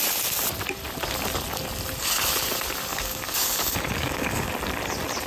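Spicy broth bubbling and crackling at the boil in a wok, with noodle sheets and dried vegetables cooking in it. A single sharp knock about half a second in, from a metal spatula against the wok.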